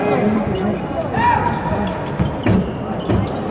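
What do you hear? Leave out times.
Basketball game sound in an arena.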